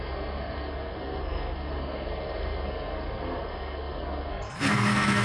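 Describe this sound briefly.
Motorboat engine running at speed, a steady low drone with rushing water.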